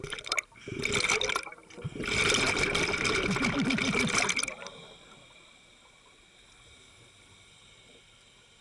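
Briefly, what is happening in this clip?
Scuba diver's breath through a regulator underwater.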